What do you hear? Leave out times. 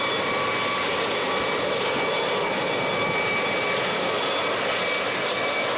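CH-53 helicopter's turboshaft engines and rotors running on the ground, rotors turning but not yet lifting off. A steady high turbine whine sits over a loud, even rush of rotor and engine noise, with no change in pitch or level.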